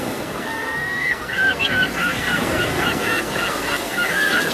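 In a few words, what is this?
bird flock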